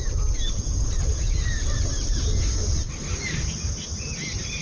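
Outdoor evening ambience: a steady high-pitched insect chorus with many small birds chirping, over a low rumble that drops away about three seconds in.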